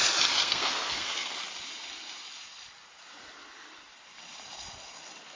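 Skis sliding and scraping over packed snow, a hiss that fades away over the first two to three seconds, leaving only a faint outdoor hush.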